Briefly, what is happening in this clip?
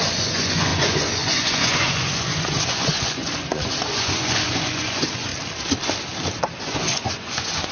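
Clear plastic wrap and foam packing sheets rustling and crinkling as they are handled, with several louder crackling bursts and small knocks.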